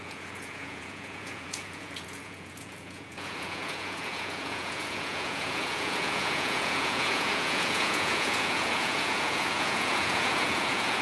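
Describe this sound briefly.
Steady rain falling on a tiled courtyard, a continuous hiss of drops on wet tiles.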